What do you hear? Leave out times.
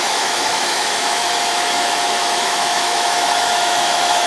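Handheld hair dryer running steadily on its low setting: an even hiss with a thin steady whine.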